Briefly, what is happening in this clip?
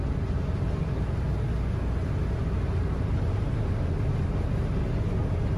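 High-speed passenger boat's engines running steadily as it pulls away from its pier, a loud low drone with a steady hum, heard from the open deck.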